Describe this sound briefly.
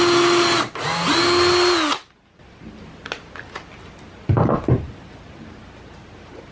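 DeWalt cordless drill boring a pilot hole through plywood.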